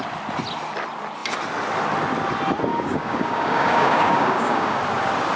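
Road traffic noise, with passing vehicles swelling about four seconds in and again near the end.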